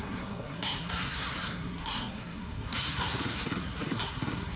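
Honda TMX 125 Alpha's single-cylinder four-stroke engine running fast and even, with throttle blips that push it up a little about a second in and again from about three seconds in.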